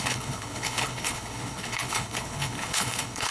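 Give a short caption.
Plastic Rubik's Cube layers being turned by hand.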